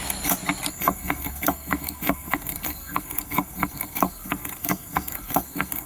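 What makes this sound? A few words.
oil can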